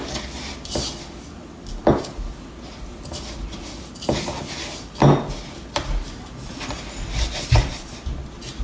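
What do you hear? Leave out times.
Raw chicken being rolled in breadcrumbs by hand in a mixing bowl: irregular knocks of hands and chicken against the bowl and rustling of the crumbs.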